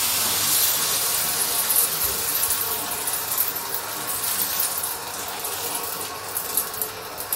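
Yeast-risen pancake batter (mkhanfar) sizzling in a hot oiled frying pan just after it is poured in: a steady high hiss that slowly fades as the batter sets.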